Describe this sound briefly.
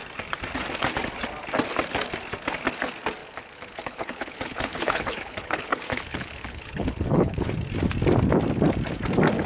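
Mountain bike clattering down concrete and rock steps: a dense run of tyre knocks and chain and frame rattle.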